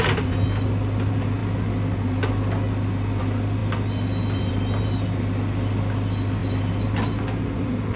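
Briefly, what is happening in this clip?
JCB 3DX backhoe loader's diesel engine running steadily as the backhoe arm works, with a few sharp knocks.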